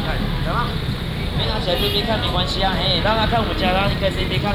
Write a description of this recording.
Walking in the market, Shopping Street